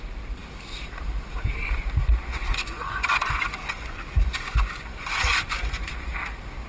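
Rustling and handling noise at a helmet-mounted camera, with a few dull knocks about two, four and four and a half seconds in.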